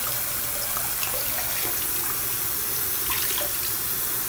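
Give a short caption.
Bathroom sink tap running steadily while a face is washed under it, with faint splashes now and then.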